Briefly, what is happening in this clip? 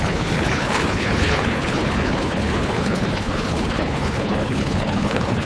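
Rainy city street ambience: a steady hiss of falling rain and traffic on wet pavement.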